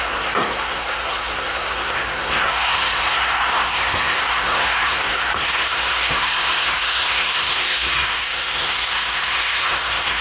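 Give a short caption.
Chicken pieces sizzling and frying in a hot wok as they are stirred with a wooden spatula.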